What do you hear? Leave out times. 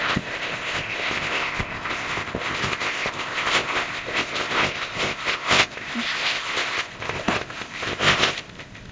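Crumpled packing paper crinkling and rustling as it is pulled out of a new backpack's main compartment.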